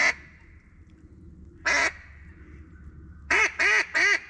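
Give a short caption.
Hand-blown mallard duck call, close and loud.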